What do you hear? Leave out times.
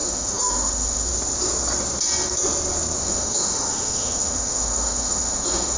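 Sliced bitter gourd frying in a wok with a steady sizzle.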